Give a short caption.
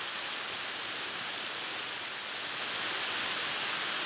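Water pouring over stepped stone ledges of a small waterfall, a steady splashing rush.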